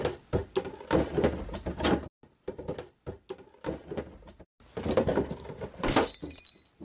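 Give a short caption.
An item being smashed apart: a run of cracks, crunches and knocks.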